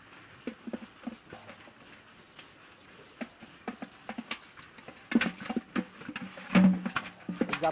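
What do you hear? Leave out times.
Fish being worked out of a nylon cast net by hand.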